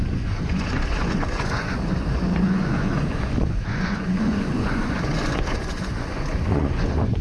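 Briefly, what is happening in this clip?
Downhill mountain bike ridden fast down a rough trail: wind rushing over the microphone and tyres running over dirt, with a few sharp knocks from the bike.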